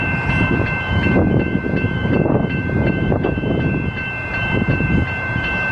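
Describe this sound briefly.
Level crossing warning bells ringing continuously while the crossing is activated.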